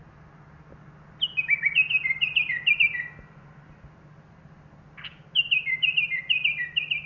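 Caged songbird singing two short phrases of quick, clear whistled notes stepping downward, each about two seconds long, with a single sharp note between them.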